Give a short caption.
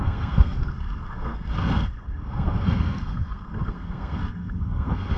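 Canoe paddling: a paddle dipping and pulling through the water in steady strokes, with repeated small splashes and water lapping at the hull. Wind rumbles on the microphone throughout.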